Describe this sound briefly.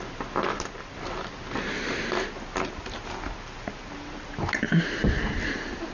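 Plastic LEGO bricks being handled and fitted together: scattered sharp clicks and taps.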